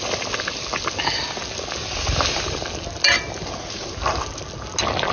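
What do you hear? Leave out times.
Poppy-seed curry gravy boiling and bubbling in a metal wok as fried boiled eggs are added.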